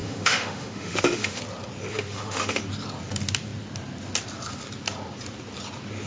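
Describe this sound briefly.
Close-miked crunching of soft freezer frost being bitten and chewed: a steady run of crisp crackles.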